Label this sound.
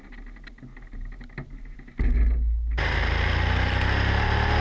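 motorcycle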